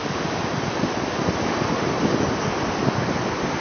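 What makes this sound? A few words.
ocean surf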